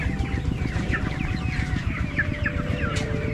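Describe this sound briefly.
A flock of free-range chickens clucking and cheeping as they crowd to feed, with many short high calls overlapping all the way through.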